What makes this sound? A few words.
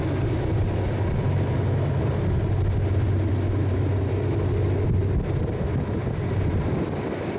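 freight train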